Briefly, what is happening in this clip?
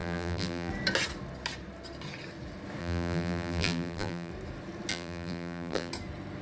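Metal spoon stirring raw white rice in melted butter in a stainless steel pot, with irregular clinks and scrapes against the pot over a steady sizzle as the rice toasts.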